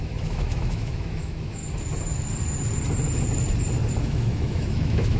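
Diesel truck engine running under way, a steady low rumble heard from the cab.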